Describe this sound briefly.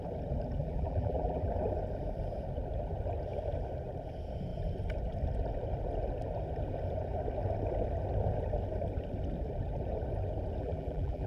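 Steady, muffled underwater rushing and bubbling of air streaming from the walkers' air-fed diving helmets.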